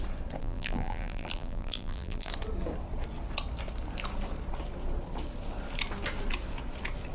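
Close-up mouth sounds of a man eating egg-coated paratha: chewing with irregular wet smacks and clicks.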